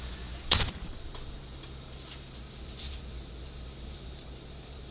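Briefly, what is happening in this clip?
Steady low hum of the ambulance running, heard inside its patient compartment.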